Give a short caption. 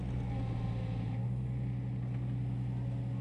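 Heavy-equipment diesel engine running steadily at a constant speed, with no revving.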